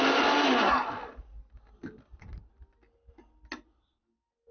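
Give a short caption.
Countertop blender run in short pulses, grinding a thick batch of beans with onion and chili.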